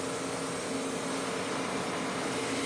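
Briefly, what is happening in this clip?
Drill press running with a chuck-mounted wire wheel scrubbing surface rust off a quarter-inch steel plate.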